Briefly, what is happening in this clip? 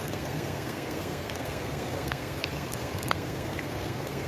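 Steady rain falling, an even hiss with scattered sharp taps.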